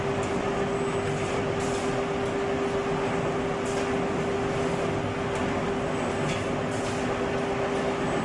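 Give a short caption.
An inline flexo printer slotter die-cutter folder gluer for corrugated boxes running at speed, giving off a steady, dense mechanical din with a constant hum.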